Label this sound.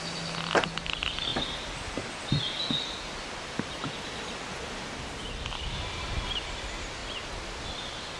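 birds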